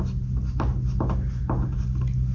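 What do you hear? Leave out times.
Small irregular clicks and scrapes of a screwdriver working a bronze wood screw out of a boat's hull plank by hand, over a steady low hum. The screw spins in place rather than backing out, which suggests a problem with the frame wood beneath it.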